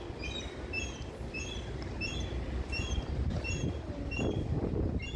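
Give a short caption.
Outdoor ambience by the water.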